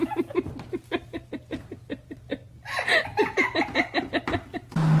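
A person laughing in a rapid run of short breathy bursts, which grows louder and fuller about three seconds in. Near the end it cuts off abruptly and gives way to a steady low hum.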